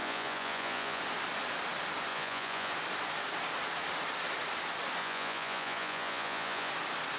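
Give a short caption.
Rain falling steadily: an even, unbroken hiss with no separate drops or other sounds standing out.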